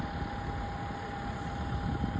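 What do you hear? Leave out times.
Outdoor urban rumble of distant engines and traffic, with a thin steady hum.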